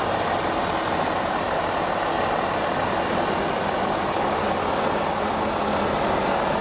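Eight-wheeled Tatra trial truck's engine running steadily at close range as the truck crawls over the course.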